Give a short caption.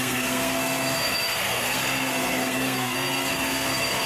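Hoover React Powered Reach upright vacuum cleaner running steadily while pushed over carpet: a constant motor whine with several held tones over the rushing hiss of suction air.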